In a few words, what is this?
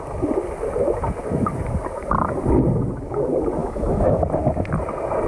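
sea water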